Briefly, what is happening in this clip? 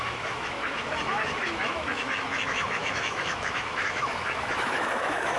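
Waterfowl calling.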